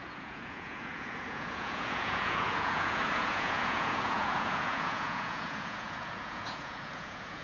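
Car driving past, its tyre noise swelling to a peak about two and a half to three and a half seconds in and then fading.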